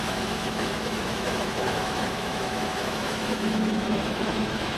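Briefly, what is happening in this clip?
Steady mechanical drone of running machinery, with a low hum that holds without a break.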